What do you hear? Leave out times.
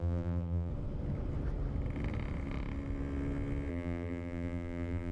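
Yamaha RX-King 135 cc two-stroke single-cylinder engine running under way through its aftermarket standard-style exhaust, heard from the rider's seat over loud road rush.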